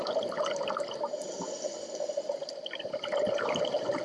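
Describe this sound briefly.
Scuba diver breathing through a regulator underwater: a short high hiss on each inhale.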